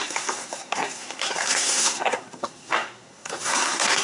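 Crinkling and rustling of craft-kit packaging being handled, with many short clicks and taps; one loud tap about three seconds in.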